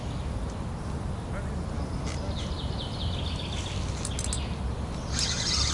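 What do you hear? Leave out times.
Small birds chirping in short descending runs over a steady low outdoor rumble.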